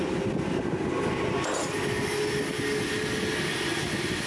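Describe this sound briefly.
Stick (shielded metal arc) welding on a steel frame: the electrode's arc gives a steady crackling sizzle, broken by sharp pops.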